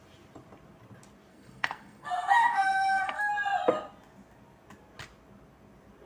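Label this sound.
rooster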